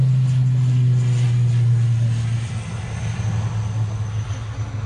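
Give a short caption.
Twin-engine turboprop airliner on its takeoff run.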